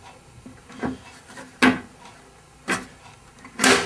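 Clear plastic air-deflector shield being fitted into a Power Mac G5's case. About four short plastic clicks and knocks come roughly a second apart, the loudest near the end as it seats.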